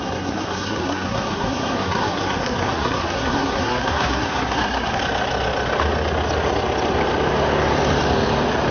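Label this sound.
vehicle engine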